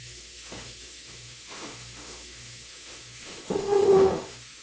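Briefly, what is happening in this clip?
Beef pot roast sizzling steadily as it browns in an electric skillet, with scattered clicks and scrapes of metal tongs turning the meat.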